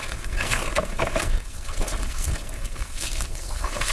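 Shallow sea water lapping and sloshing against a rocky reef edge in heavy rain, full of irregular crackling splashes over a steady low rumble.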